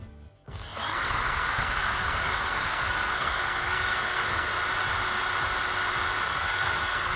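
Stanley STEL101 400 W corded electric drill starting up about a second in, its motor whine rising quickly to speed and then running steadily as an 8 mm bit bores through a 1 cm steel plate. The whine begins to drop at the very end as the drill winds down.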